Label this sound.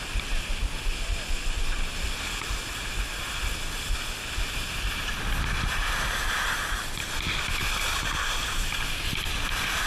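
skis on snow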